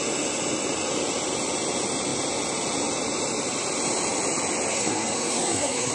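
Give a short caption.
1949 Spit-Fire A-100 alcohol blowtorch burning steadily, its flame jet making an even, constant rush of noise.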